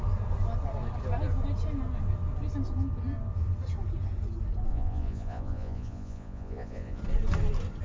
Agn s at work Les Halles RadioFreeRobots